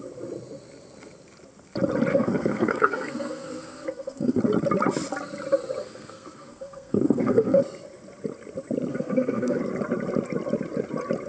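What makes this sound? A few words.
water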